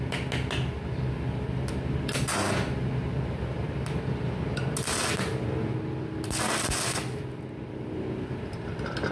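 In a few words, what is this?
welding arc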